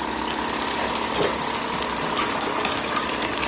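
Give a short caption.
Aquarium water running steadily: a constant trickle with a low pump hum underneath.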